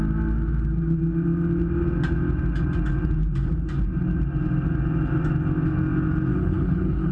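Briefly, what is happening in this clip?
A 1.6-litre race car engine running hard, heard from inside the stripped cockpit, its pitch rising and falling with the throttle and gear changes through the corners.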